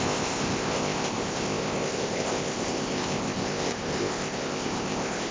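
Loud, steady rush of fast-flowing water from the stream fed by Bambarakanda waterfall.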